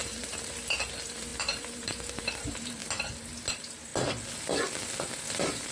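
Diced red onion sizzling in hot cooking oil in an aluminium wok. The sizzle starts suddenly as the onion goes in, and a metal spatula clicks and scrapes against the wok as the onion is stirred.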